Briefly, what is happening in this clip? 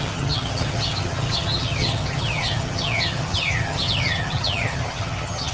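Songbirds calling.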